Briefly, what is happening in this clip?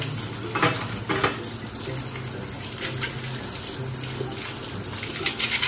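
Kitchen tap running into a stainless steel sink while a bunch of chopsticks is rinsed and rubbed together under the stream.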